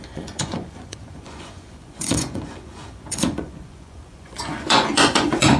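Hand tools clicking and scraping on the metal battery terminals of a John Deere LA125 lawn tractor as the terminal bolts are tightened. A few light ticks come first, then a cluster of louder sharp clicks and clatters near the end.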